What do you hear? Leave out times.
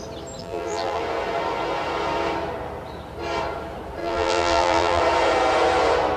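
Diesel freight locomotive air horn sounding four blasts, long, long, short, long: the grade-crossing signal. Birds chirp between the first two blasts, over the low rumble of the approaching train.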